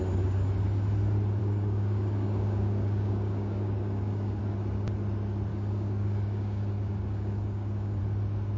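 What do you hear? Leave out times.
Turboprop airliner's engines and propellers running at high power during the takeoff roll, heard from inside the cabin.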